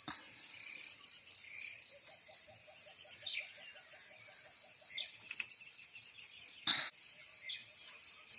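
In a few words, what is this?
insects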